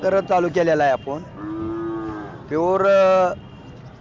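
Cattle mooing: a few drawn-out moos, one lower and steady, the loudest about three seconds in.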